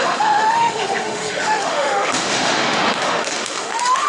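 Crowd voices, then a single sharp bang a little past halfway, followed from about three seconds in by a fast, irregular run of firecracker bangs set off to mark the meeting of the two statues.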